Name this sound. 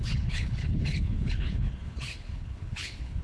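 macaw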